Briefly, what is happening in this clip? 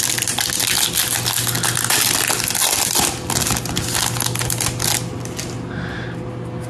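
The foil wrapper of a Topps Opening Day baseball card pack being torn open and crinkled.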